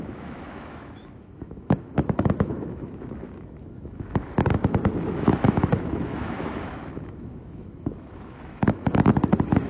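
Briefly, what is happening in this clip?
Fireworks going off.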